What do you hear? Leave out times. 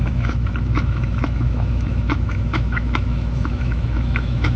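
A person chewing a mouthful of veggie burger, faint, with many small irregular clicks and crunches, over a steady low hum.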